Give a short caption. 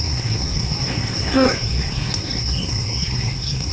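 Steady high-pitched insect drone running without a break, with a few scattered light knocks.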